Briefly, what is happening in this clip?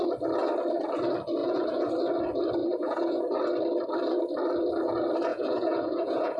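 Steady, even running noise of factory machinery in a corrugated box workshop, with faint scattered ticks from corrugated board sheets being handled.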